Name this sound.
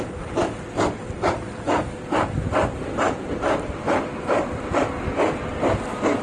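steam locomotive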